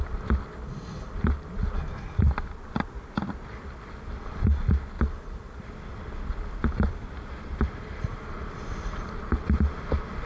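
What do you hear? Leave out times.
Raleigh Mustang Elite adventure bike ridden over rough, patched tarmac, heard through its mounted camera: a steady buzzing hum with irregular sharp knocks and rattles as the bike jolts over bumps.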